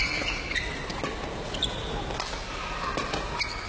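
Badminton rally: sharp racket hits on the shuttlecock at uneven spacing, roughly one a second, mixed with short high squeaks of court shoes on the sports-hall floor.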